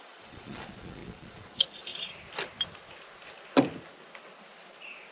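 A metal spoon clinking against a small glass jar and other light knocks of camp kitchen items being handled on a table. The sharpest clink comes just before three and a half seconds in, after a short rustle about half a second in.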